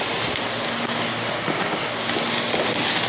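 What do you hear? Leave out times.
Shrimp and vegetable skewers sizzling on a hot gas grill.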